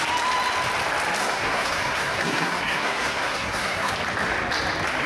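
Spectators applauding in a gymnasium, a dense steady clapping that runs on without a break.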